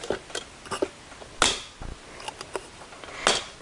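Two sharp knocks, about two seconds apart, with a few faint clicks between them: handling noise on a wooden table.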